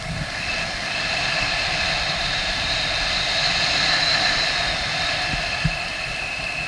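Steady rush of air streaming past a paraglider pilot in flight, with a few faint steady tones over it.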